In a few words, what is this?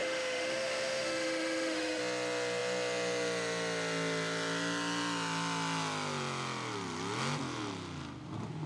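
truck engine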